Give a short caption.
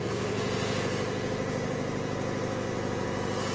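A machine's engine running steadily.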